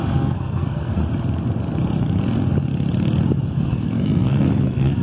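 Several small dirt-bike engines running at low speed, the pitch rising and falling as riders throttle on and off, most clearly in the second half.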